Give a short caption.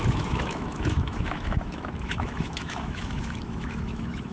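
Shallow water splashing and trickling, with scattered small knocks and splashes.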